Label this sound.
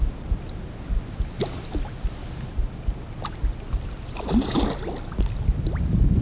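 wind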